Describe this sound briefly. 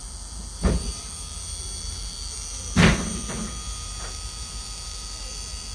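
Small brushed DC motor spinning with no load on a bench power supply's output, a steady electric whine over a low hum.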